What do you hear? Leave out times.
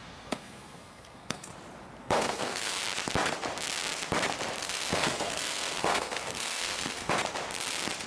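Weco Ipanema roman candle combination firework firing. It opens with a steady hiss that slowly fades, with one sharp pop.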